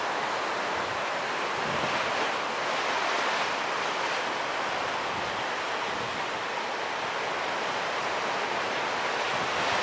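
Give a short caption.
Steady rush of ocean surf mixed with wind buffeting the microphone.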